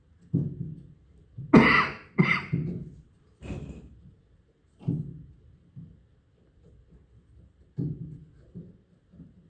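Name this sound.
piano action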